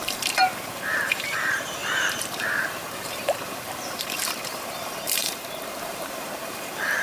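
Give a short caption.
Liquid poured from a small aluminium saucepan into a large aluminium pot of rice, trickling and splashing.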